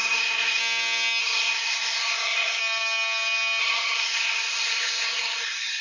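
Oscillating multi-tool cutting into a caravan's plywood wall panel: a steady buzzing whine whose pitch wavers with the load and shifts slightly near the end.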